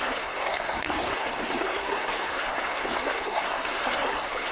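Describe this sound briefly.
Shallow river running over pebbles, a steady soft rippling of water, with a few small clicks scattered through it.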